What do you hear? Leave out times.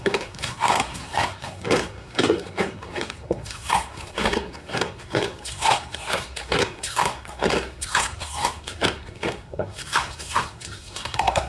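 Ice being bitten and chewed: a dense, irregular run of crisp crunches.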